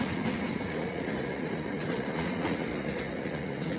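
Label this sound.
freight train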